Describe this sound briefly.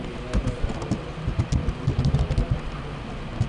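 Typing on a computer keyboard.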